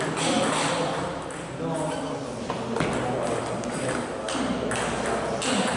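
Table tennis ball being served and rallied, a run of sharp clicks as it strikes the bats and the table, over background voices echoing in a sports hall.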